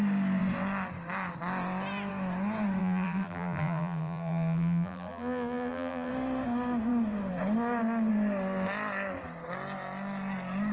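Rally car engine revving hard, its pitch climbing and dropping repeatedly with throttle and gear changes.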